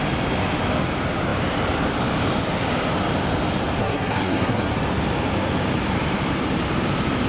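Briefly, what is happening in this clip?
Jet airliner engines running.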